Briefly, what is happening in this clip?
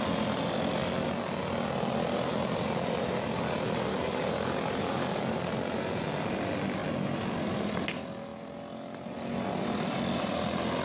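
A pack of youth racing karts' small engines buzzing at race speed, the pitch of several engines gliding up and down as they pass and go through the turns.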